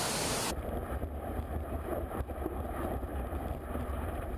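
Wind buffeting an action camera's microphone on a kitesurfing jump above the sea, a low, unsteady rumble. It comes in sharply under a second in, cutting off a short hiss of rushing water from an artificial wave pool.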